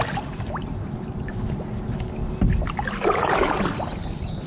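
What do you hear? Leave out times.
Kayak paddle strokes: the blades dip and pull through lake water.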